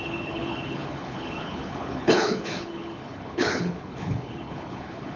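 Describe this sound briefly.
Steady background noise of a room.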